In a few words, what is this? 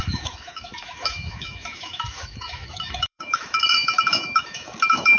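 cowbell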